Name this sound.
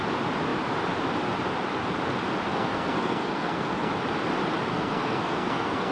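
brook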